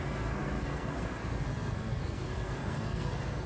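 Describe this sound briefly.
Motorcycle engine running steadily with road noise.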